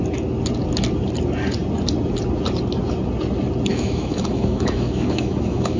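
Domestic cat licking and chewing at its front paw close to the microphone, eating from it: faint, irregular small wet clicks.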